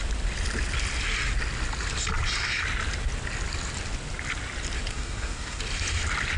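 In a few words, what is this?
kayak paddling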